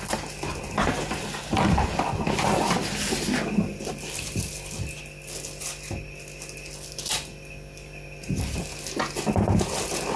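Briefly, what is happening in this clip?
Hands handling a black cardboard smartphone box.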